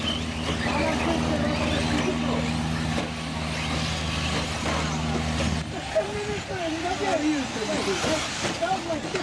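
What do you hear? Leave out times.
Electric RC short-course trucks racing on a dirt track: a steady hiss of high motor whine and tyre noise.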